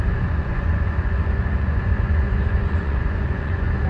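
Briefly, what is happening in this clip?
Passenger ferry's engine running with a steady low drone and a few constant tones, under an even rushing noise.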